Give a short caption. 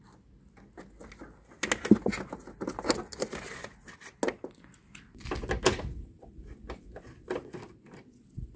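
Irregular plastic clicks, knocks and rattles of a car headlight unit being worked loose by hand: its wiring connector unplugged and the housing pulled free of the front of the car.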